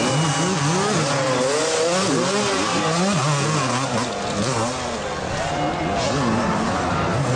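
Several two-stroke motocross bikes racing, their engines revving up and down with many overlapping, constantly changing pitches.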